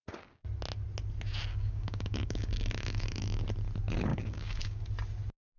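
Scraping and clicking as a hand handles a small homemade toy tractor and its pump box on sand. After a couple of short bits of handling noise, the scraping and clicking run on continuously from about half a second in over a steady low hum, with a brief break near the end.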